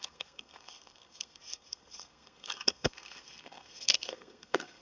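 Clicks and knocks of a plastic food container being handled and set down on gravel, with scuffing of grit; the loudest knocks come about three seconds in and again about a second later.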